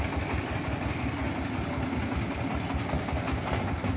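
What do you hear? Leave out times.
Single-cylinder diesel engine of a công nông three-wheeled dump truck running steadily with a rapid, even chugging as the truck is driven slowly into position to tip its load.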